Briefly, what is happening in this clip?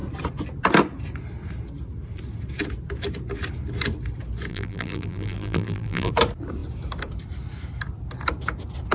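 Small metal clicks and clinks of a wrench working a car battery's terminal bolts as the battery is disconnected.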